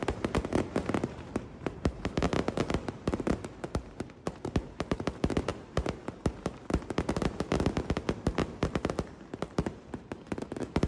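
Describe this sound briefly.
Fireworks going off in a rapid, unbroken barrage of sharp cracks and bangs.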